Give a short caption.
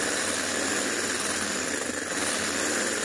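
Electric hand mixer running at speed, its beaters whisking two raw eggs in a glass bowl.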